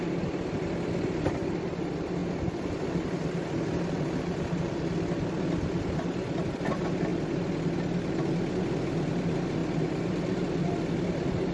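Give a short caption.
Backhoe loader's diesel engine running steadily at constant speed close by.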